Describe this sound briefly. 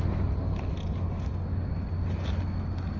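Footsteps crunching through dry leaf litter on a forest slope, as faint scattered crackles over a steady low hum and a thin steady high tone.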